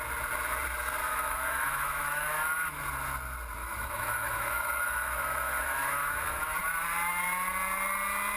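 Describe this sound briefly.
Racing kart engine heard onboard, revving up along the straights and dropping sharply under braking for the corners.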